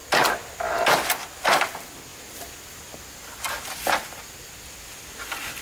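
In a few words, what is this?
wood chopping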